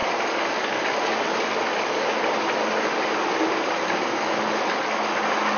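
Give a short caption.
Steady, even hiss of background noise.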